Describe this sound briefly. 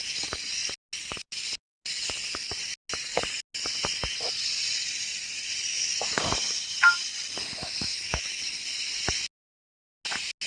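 Steady, high-pitched chorus of night insects, dense and unbroken, with scattered faint clicks and a couple of louder knocks. The sound cuts out completely for a moment several times.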